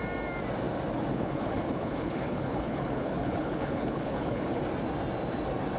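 Steady rushing cabin noise of an airliner in flight on its descent, engine and airflow noise heard from a window seat.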